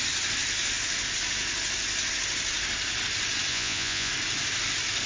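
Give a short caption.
Steady background noise: an even hiss with a low hum beneath, unchanging throughout.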